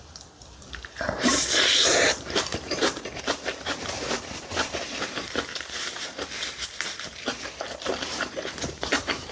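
Close-miked chewing of a mouthful of spicy kimchi bibimbap: wet, crunchy mouth sounds with dense small clicks and crackles. A louder rustling burst comes about one and a half seconds in.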